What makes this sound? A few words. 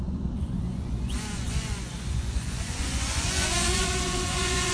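drone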